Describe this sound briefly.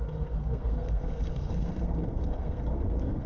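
Wind buffeting the microphone of a handlebar-mounted camera on a moving road bicycle, a heavy steady rumble with tyre and road noise, and many small irregular clicks and rattles from the bike.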